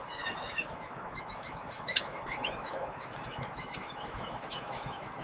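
Small songbirds at seed feeders giving faint, scattered short chirps and chip notes, with a few louder ones around the middle.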